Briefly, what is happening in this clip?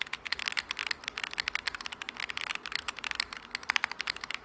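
Fast typing on a custom mechanical keyboard: a KBDFans Tiger80 with Zenclack Turbulence tactile switches on a polycarbonate plate, gasket-mounted, with GMK keycaps and a tape mod.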